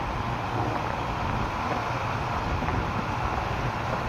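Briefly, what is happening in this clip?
Steady vehicle and road noise: a continuous low rumble under a broad hiss, with no horn sounding.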